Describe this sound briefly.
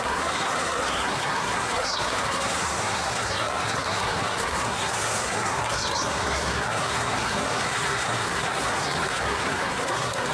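Steady rush of a river flowing over gravel shallows, with a few brief high chirps now and then.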